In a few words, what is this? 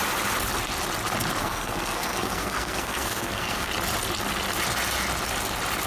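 sizzling food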